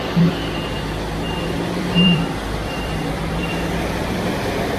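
Street traffic with buses and cars running: a steady engine hum and road noise, with two brief louder swells about half a second and two seconds in. A faint high beep repeats several times through the first few seconds.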